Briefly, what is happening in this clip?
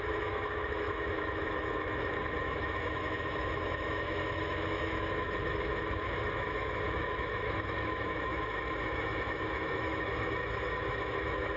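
Formula Mazda race car's rotary engine running at a steady, unchanging pace, heard from on board the open-wheel car, with no revving or gear changes.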